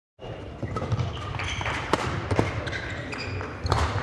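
A badminton rally in a sports hall: rackets striking the shuttlecock with sharp hits, around a second in, twice near the middle and again just before the end, while players' shoes squeak on the court floor. The sound starts abruptly about half a second in.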